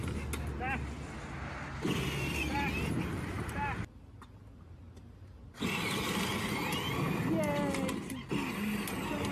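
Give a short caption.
Battery-powered Power Wheels Corvette ride-on toy driving over an asphalt driveway: a steady rumble of its hard plastic wheels rolling.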